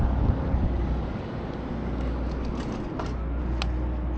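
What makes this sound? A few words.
siren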